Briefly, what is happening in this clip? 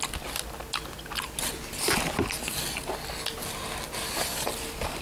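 Close-miked eating sounds: biting into and chewing lemon pepper chicken wings.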